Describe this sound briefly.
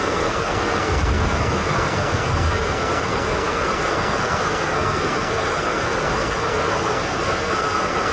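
Steady rain, a dense even hiss.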